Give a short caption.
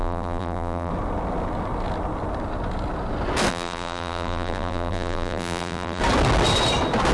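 Engine and road noise inside a vehicle cab on a dashcam.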